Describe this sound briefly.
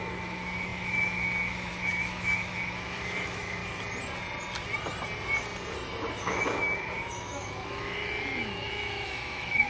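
Hydraulic pump of a 1/14-scale, full-metal, fully hydraulic RC excavator (RST Models CAT 330F) whining steadily, its pitch dipping and bending as the boom, bucket and swing take load.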